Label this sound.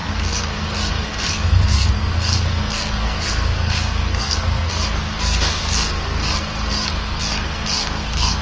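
machine hum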